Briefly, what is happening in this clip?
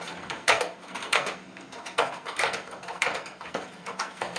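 Typing on a Microsoft Natural Ergonomic Keyboard 4000.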